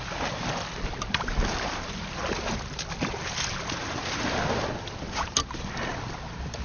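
Handling noise on an Itiwit inflatable kayak beached in sandy shallows: scattered knocks and clicks as the paddle is lifted and the bow rope is grabbed, over a steady wash of water and wind.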